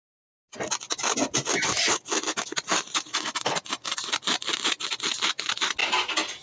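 Large tailor's scissors cutting through sheer fabric: a fast, continuous run of crunching snips and fabric rustle that starts suddenly about half a second in and grows fainter near the end.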